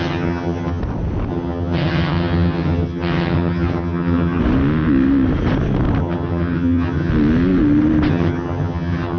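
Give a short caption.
Motocross dirt bike engine revving up and down again and again as it is ridden round a dirt track, heard from the rider's helmet camera with wind noise over it.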